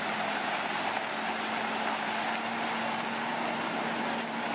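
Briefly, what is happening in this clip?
Freightliner M2 water truck's diesel engine running while its spray heads pump water out onto gravel, a steady heavy hiss of spray over the engine.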